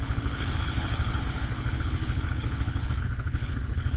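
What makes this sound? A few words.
ATV engine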